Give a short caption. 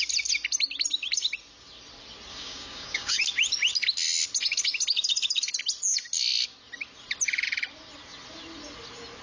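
Young captive Algerian goldfinch singing.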